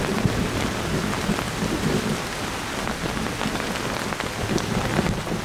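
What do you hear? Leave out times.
Heavy rain pouring down steadily in a thunderstorm.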